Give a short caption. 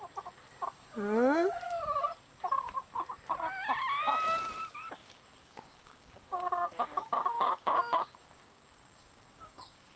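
Domestic hens clucking and calling as they feed together from a shared bowl. The sounds come in scattered calls.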